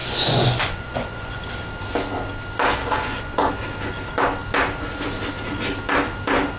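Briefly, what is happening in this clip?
Felt duster rubbing across a chalkboard in a run of quick strokes, wiping chalk off.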